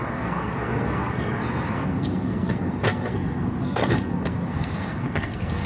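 Steady low rumble of wind on a phone microphone while walking, with a few short sharp taps from about halfway in.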